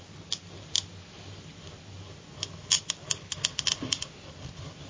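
Pencil-grip glass cutter's small wheel scoring a line across a sheet of stained glass, a faint scratching with sharp ticks, a couple early and a quick run of them past the middle. The score breaks the glass's surface so the sheet can then be snapped along it.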